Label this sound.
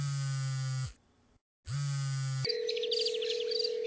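mobile phone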